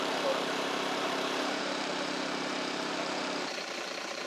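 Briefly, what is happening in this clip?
Fire engine diesel engines idling steadily.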